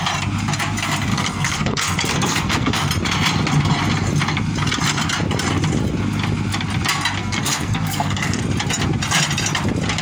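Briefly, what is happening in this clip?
JCB 3CX backhoe loader's diesel engine running steadily under work, while its backhoe bucket digs and scrapes through rocky soil. Stones knock and clatter against the bucket throughout.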